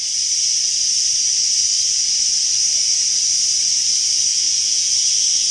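Dense insect chorus of a tropical rainforest: a steady, high-pitched shrill buzz with a second, lower band beneath it.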